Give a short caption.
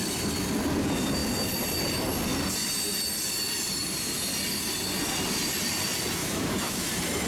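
Freight train cars rolling past on steel wheels, a steady rumble overlaid with thin, high-pitched wheel squeal.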